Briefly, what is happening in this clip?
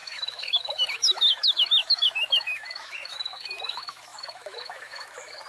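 Nature soundscape: birds chirping in two quick flurries, over a steady high pulsing trill and the hiss of trickling water.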